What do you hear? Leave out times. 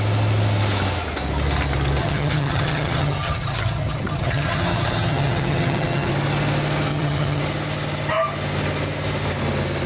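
Chrysler 318 V8 engine of a homemade articulated tractor running, its pitch dropping toward idle and picking up again several times as the tractor slows and pulls away.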